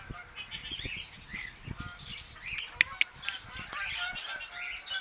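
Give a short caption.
Birds chirping and twittering in many quick, short notes.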